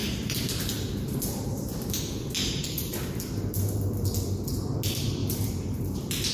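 Steady low rumble of water running in a large concrete sewer overflow culvert, with short irregular splashes and drips over it.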